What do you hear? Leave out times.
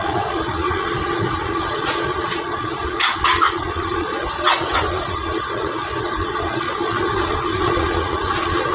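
Steady rushing noise of wok cooking on a gas burner, with a few sharp clinks of a metal spatula against the wok and pans.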